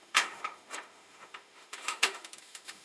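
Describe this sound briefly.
Steel washers and metal parts clinking and tapping as washers are set under a small engine's mounting pegs on a steel go-kart frame. Irregular light metallic clicks and knocks.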